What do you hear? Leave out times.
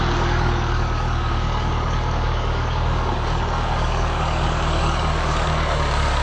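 Tractor engine running steadily with a low, even hum.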